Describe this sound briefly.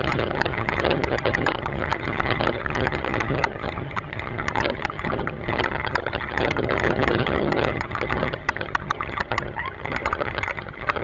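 Wind rushing and buffeting over a high-altitude balloon payload's microphone, with constant rattling and knocking of the payload, as it tumbles down after the balloon bursts.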